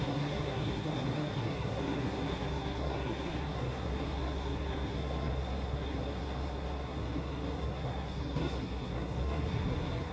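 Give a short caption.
JR West KiHa 120 diesel railcar pulling out and passing close by.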